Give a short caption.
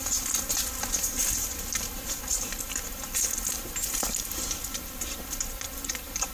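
Javelinas (collared peccaries) at a small rocky pool: faint, irregular clicks and small splashes as they drink and move about, over a steady faint high hiss.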